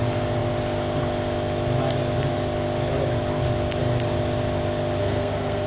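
A steady low hum made of several fixed tones, with a few faint clicks.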